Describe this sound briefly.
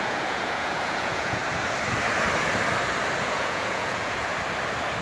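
Small sea waves breaking and washing up a sandy beach.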